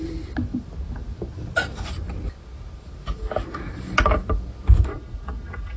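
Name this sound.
parts handling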